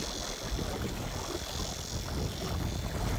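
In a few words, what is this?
sea waves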